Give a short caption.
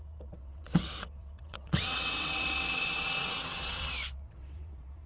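Cordless drill running.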